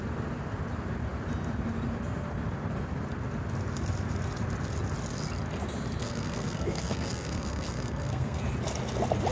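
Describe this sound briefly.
Steady low rumbling outdoor background noise.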